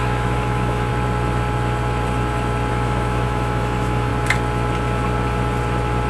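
Hot-staple plastic welder humming steadily while its heated staple melts into the plastic base, with a couple of faint ticks in the second half.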